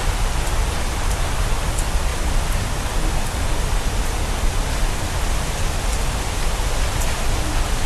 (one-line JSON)
{"title": "Dorridge, West Midlands, UK - Garden 10", "date": "2013-08-13 12:00:00", "description": "3 minute recording of my back garden recorded on a Yamaha Pocketrak", "latitude": "52.38", "longitude": "-1.76", "altitude": "129", "timezone": "Europe/London"}